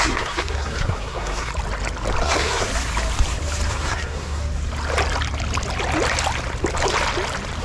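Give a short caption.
Legs in chest waders wading through calm, shallow seawater.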